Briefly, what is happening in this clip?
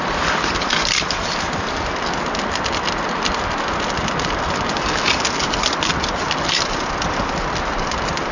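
Steady hiss of light rain in the forest, broken by a handful of short, sharp clicks and knocks.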